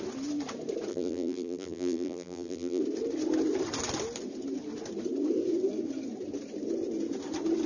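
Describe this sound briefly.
A loft full of domestic pigeons cooing, many low coos overlapping without a break, typical of cocks courting in their nest boxes at pairing time. A few short sharp sounds cut through.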